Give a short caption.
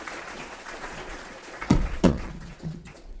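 Audience applause dying away to quiet.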